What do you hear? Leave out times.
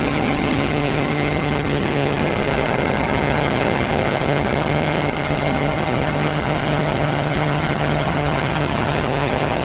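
Suzuki 9.9 outboard motor on a Kazanka-1 aluminium boat running under way.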